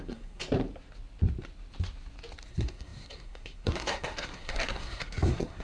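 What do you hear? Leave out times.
A deck of cards being shuffled by hand: scattered taps and slides.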